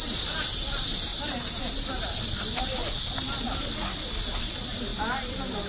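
Outdoor ambience: a steady high-pitched hiss, with people talking faintly in the distance.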